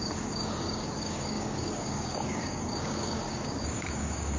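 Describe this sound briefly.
Crickets chirping in the grass: a steady, rapid, evenly pulsed high chirping that keeps up throughout, over a continuous high trill.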